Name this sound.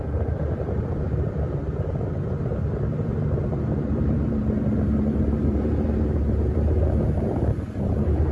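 outboard motor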